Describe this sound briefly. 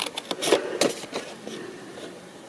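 Small scissors snipping into patterned paper.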